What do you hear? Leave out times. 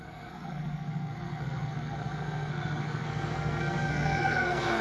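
Container freight train passing close at speed.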